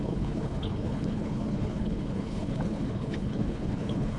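Steady low hum of a running car, heard from inside the cabin, with a few faint soft clicks as applesauce is sucked from a squeeze pouch.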